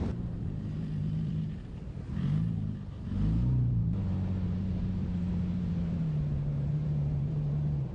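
Toyota Hilux engine straining to drive the ute out of soft beach sand where it is bogged. The revs rise and fall twice, then it holds a steady drone. It opens with about a second of water splashing as the ute drives through shallows.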